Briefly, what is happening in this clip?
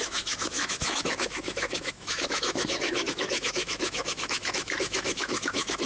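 Fast back-and-forth rubbing on a painted paper page, lifting dried masking fluid from under black acrylic paint.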